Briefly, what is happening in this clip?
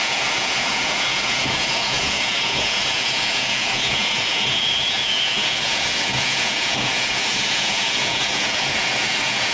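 Oxy-fuel cutting torch hissing steadily as it cuts through steel, the flame and cutting-oxygen jet blowing sparks off a rusted suspension bracket.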